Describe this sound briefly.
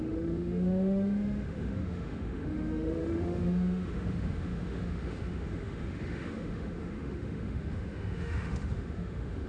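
Infiniti G37's V6 with an Ark Grip cat-back exhaust, heard from inside the cabin.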